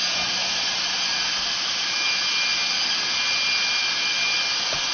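Shop vacuum running steadily for dust collection: an even whooshing drone with a faint steady hum in it, and a light tap near the end.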